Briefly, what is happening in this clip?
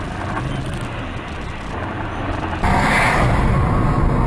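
Vehicle and road rumble as picked up by a dashcam.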